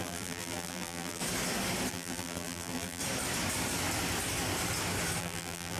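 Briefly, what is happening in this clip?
Carbureted 434 cubic-inch small-block Chevrolet stroker V8 running steadily on an engine dyno, held at an even speed with no revving.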